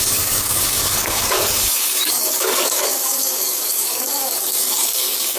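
Fuchka (puri) dough discs sizzling steadily as they deep-fry in hot oil in a kadai, with a few brief sharp clicks.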